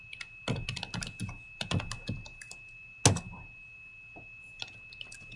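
Computer keyboard being typed on: quick, irregular key clicks with one louder click about halfway through, thinning out to a few scattered clicks near the end.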